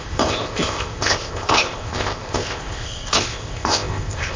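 A metal slotted spoon stirring whole spices in a metal kadhai, knocking and scraping against the pan about six times, over a light sizzle of the spices frying in hot oil.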